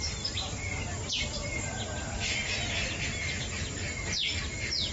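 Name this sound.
bird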